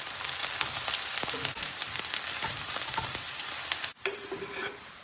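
Diced onions sizzling and crackling in hot oil in a frying pan, stirred with a metal spoon as they start to turn golden. The frying cuts off suddenly about four seconds in, followed by quieter scraping of a knife across a wooden cutting board.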